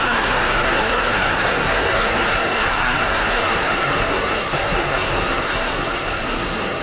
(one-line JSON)
{"title": "Umeå, Verkligheten, sound installation", "date": "2011-05-26 13:57:00", "description": "Sound installation at Ljud 11-Klang Elf-Sound Eleven - Verkligheten gallery exhibition 13.05-27.05.2011", "latitude": "63.82", "longitude": "20.28", "altitude": "23", "timezone": "Europe/Stockholm"}